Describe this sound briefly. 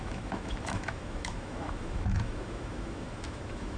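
Irregular small clicks and taps of a precision screwdriver turning screws in the plastic case of a drone remote controller, with the case being handled.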